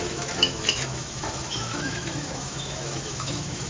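Eating sounds at a table: forks and spoons clinking against ceramic plates, a few sharp clicks, and noodles being slurped, over a steady low hum.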